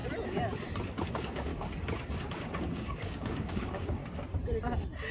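Indistinct voices and a short laugh at the start, with more talk near the end, over a steady low rumbling noise.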